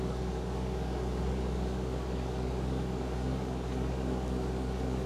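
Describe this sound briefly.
KYMRON ZX22D mini excavator's Yanmar diesel engine running steadily as the machine travels in its low (one) speed. The pitch and level stay even throughout.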